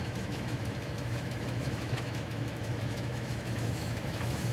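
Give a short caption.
Inside the cab of a CIE A class diesel locomotive with a General Motors engine, running steadily along the line: a constant low engine drone under the rail noise.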